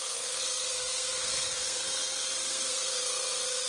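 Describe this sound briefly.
Electric router motor on a uPVC copy routing machine whining.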